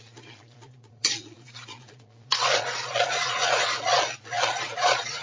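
Metal spatula stirring and scraping thickened sweet and sour sauce and vegetables in a metal wok, starting about two and a half seconds in with scrapes about twice a second. Before that there is only a low steady hum and one light knock.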